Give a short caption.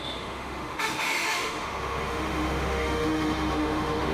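Road traffic running steadily, swelling and fading as vehicles pass, with three short vehicle horn blasts.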